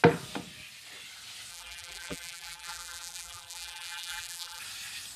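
Garden hose spraying a steady hissing jet of water onto concrete. A sudden loud knock comes just as it begins, and a smaller one about two seconds in.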